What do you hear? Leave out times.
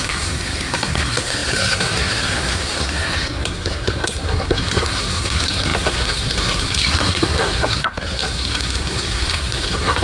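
Fatty meat slices frying in a small skillet, sizzling steadily in their own fat with many small spits and pops.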